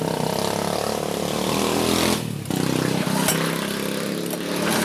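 An engine running steadily at a constant speed. It cuts out briefly about two and a half seconds in.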